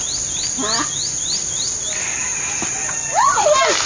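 A steady high-pitched insect drone, with a run of short rising chirps, about four a second, over the first two seconds that sound like a bird calling. A man's voice is heard briefly near the end.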